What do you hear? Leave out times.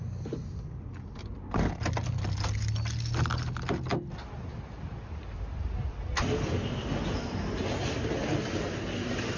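A camper van (Fiat Ducato) being left and locked.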